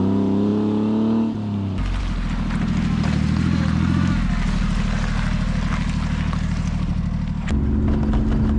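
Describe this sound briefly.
Honda Acty mini truck's small engine running under way on a gravel track.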